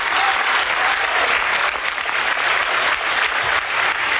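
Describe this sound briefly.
Crowd applauding: dense, steady clapping from many hands that starts suddenly and holds level throughout.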